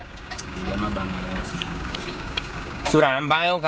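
Minibus engine and road rumble heard from inside the crowded cabin, swelling over the first second and then steady; a man's voice comes in about three seconds in.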